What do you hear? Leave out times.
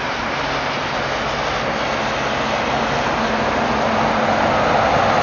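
Airliner jet engines on the runway.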